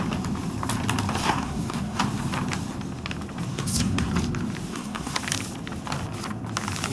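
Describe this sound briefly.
Paper rustling and crinkling as large paper plan sheets are handled, with irregular crackles and light taps throughout.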